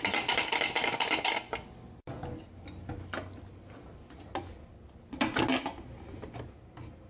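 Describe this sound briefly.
Lidded pressure cooker shaken hard with cooked chicken inside to shred it.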